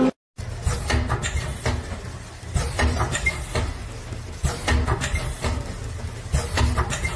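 Vertical form-fill-seal packaging machine running: its sealing jaws and pneumatic cylinders clack shut in a repeating cycle, a pair of sharp knocks about every two seconds with lighter clicks and rattles in between. At the very start a forage harvester's engine runs for a moment before a brief break.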